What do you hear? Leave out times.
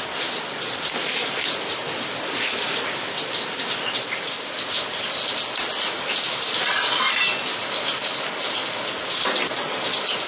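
Breaded pork cutlets frying in hot oil in a pan, with a steady sizzle.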